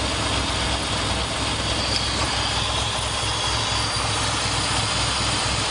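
Ford 351M V8 engine idling steadily with its new two-barrel carburetor.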